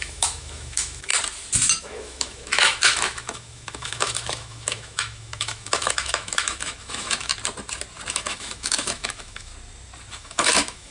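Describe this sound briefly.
Plastic wrapper of a pack of chocolate sandwich cookies crinkling loudly as it is opened and handled.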